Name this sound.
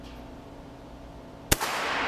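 rifle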